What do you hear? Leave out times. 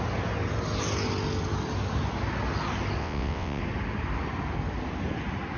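Busy city street traffic: engines running steadily close by, with several vehicles passing one after another.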